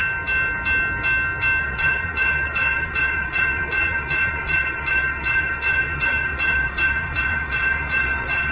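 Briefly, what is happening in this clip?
Railroad grade-crossing warning bells ringing continuously in rapid, even strikes, over a low steady rumble.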